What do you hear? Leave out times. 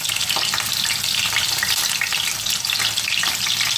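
Kabocha pumpkin slices sizzling and crackling in shallow oil in a frying pan.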